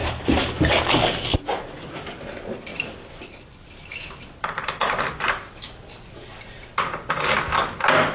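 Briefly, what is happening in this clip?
A bunch of keys jangling in three bouts.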